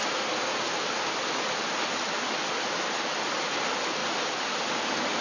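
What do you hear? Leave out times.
Calm, steady rain falling, heard as an even hiss that does not let up.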